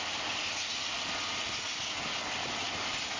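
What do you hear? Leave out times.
John Deere 7530 tractor running under load while powering a McHale Fusion baler-wrapper that is picking up and baling a swath of grass: a steady, dense engine and machinery din.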